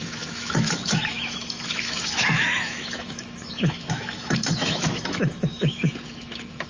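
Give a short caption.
A step-on paw-pedal dog water fountain in a plastic kiddie pool spurting and splashing in short, irregular bursts as an Australian Shepherd presses the pedal and bites and laps at the jet of water.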